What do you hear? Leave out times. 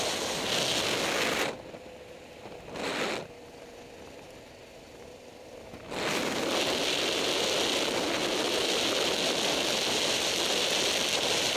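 Wind rushing over the microphone of a motorcycle riding along at speed.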